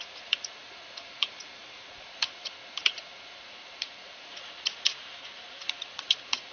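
Computer keyboard typing: irregular keystroke clicks in short runs with brief pauses, as a terminal command is typed.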